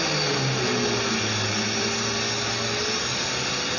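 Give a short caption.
Handheld electric angle grinder with a thin cutoff wheel cutting through a large sheet of steel. The motor's pitch sags as the wheel bites and recovers a few times.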